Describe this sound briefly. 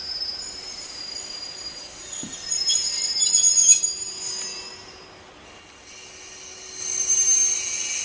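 Freight train hauled by an EF81 electric locomotive, its wheels squealing as it brakes to a stop: a high-pitched squeal in several tones.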